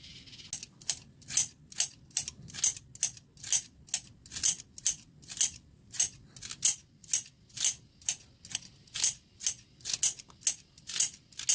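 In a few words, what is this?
scissors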